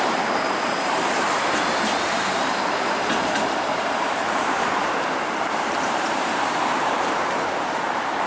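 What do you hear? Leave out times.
Downtown street traffic.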